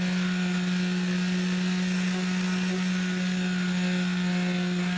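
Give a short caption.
Electric orbital sheet sander running steadily with a constant hum, its fine-grit paper rubbing against the thick clear coat on a Fender Stratocaster body.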